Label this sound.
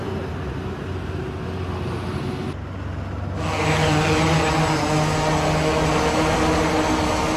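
drone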